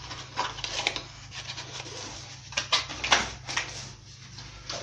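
Handling noises: scattered light knocks, clicks and rustles as small items and packaging from a cardboard box are picked up and put down.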